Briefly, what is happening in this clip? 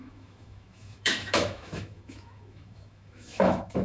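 Assorted small objects on a heap clinking, knocking and clattering as they are picked up and set down, in a string of short separate clatters with quiet gaps between them.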